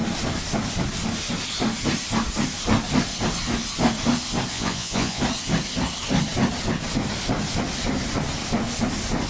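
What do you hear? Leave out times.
Steam-hauled train in motion, heard from an open carriage window: the locomotive's exhaust beats in rapid succession with hissing steam, over the steady rumble and clatter of the coach wheels on the rails.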